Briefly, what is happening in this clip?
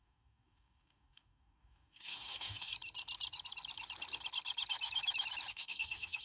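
Hornbill calling.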